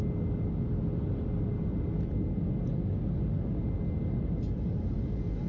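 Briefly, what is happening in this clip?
Steady cabin noise of a jet airliner in flight, heard inside the cabin: a dense, even low rumble of the turbofan engines and rushing air, with a thin steady hum over it.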